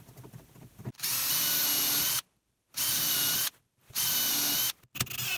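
Cordless drill-driver running in three steady bursts of about a second each with a whining motor, then shorter, uneven bursts near the end, as it drills into a wooden fence board and drives 50 mm wood screws into it.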